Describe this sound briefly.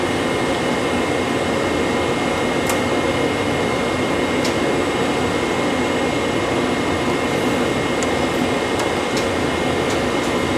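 Steady whir and hum of the air conditioning and onboard equipment inside a 285 series sleeper car standing at a station.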